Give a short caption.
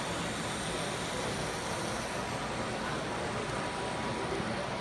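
N scale model train running past close by: a steady rolling and motor hum from its wheels on the track, with a faint steady whine, over a constant hall background noise.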